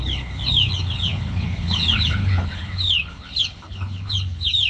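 Chickens calling: many short, high, falling peeps, several a second, over a steady low rumble.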